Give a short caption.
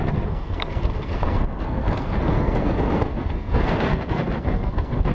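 Wind buffeting the microphone of a camera riding on a mountain bike at speed, with the tyres rolling over a dirt trail and the bike rattling over bumps in a run of short knocks.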